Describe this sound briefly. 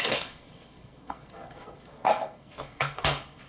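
Irregular clicks, taps and scrapes of Upper Deck The Cup hockey card packaging being handled and opened: the box slid out of its outer sleeve.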